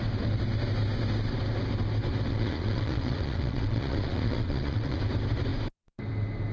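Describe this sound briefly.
Case IH 7120 combine heard from inside its cab while harvesting corn: a steady low drone of the engine and threshing machinery.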